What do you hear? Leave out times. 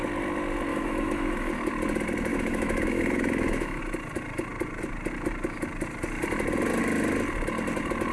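Enduro dirt bike engine running under way on a rocky trail, rising and falling with the throttle.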